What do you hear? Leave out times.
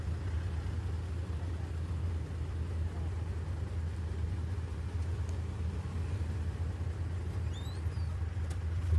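Jeepney's diesel engine running under way, heard from inside the cab.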